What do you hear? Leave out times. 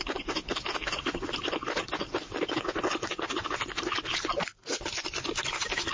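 Close-miked chewing of a mouthful of spicy instant noodles: steady wet, crackly mouth sounds, broken several times by brief sudden silences.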